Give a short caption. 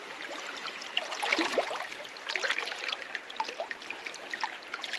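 Fast-flowing river water rushing and gurgling steadily, with a few brief, louder swishes.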